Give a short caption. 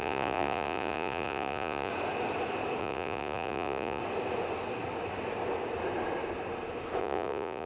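Tokyo Metro 03 series subway train accelerating out of the station.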